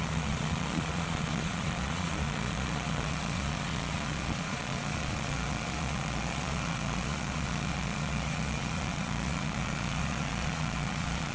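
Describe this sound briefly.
Pressure washer engine running steadily under load, with a continuous hiss of high-pressure water spraying from surface cleaners onto concrete.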